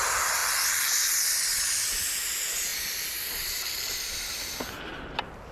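Pressure cooker venting steam through its release valve: a loud, steady hiss that starts suddenly, eases off a little, and cuts off about four and a half seconds in.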